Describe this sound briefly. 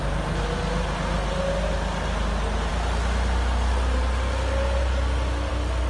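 GE 50-ton diesel switch locomotive running as it rolls past along the track, a steady low diesel rumble that swells slightly as it passes and eases as it moves off.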